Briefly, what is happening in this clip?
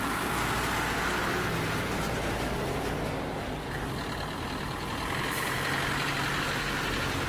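A school bus's diesel engine runs close by as the bus drives off, getting louder and softer as it moves.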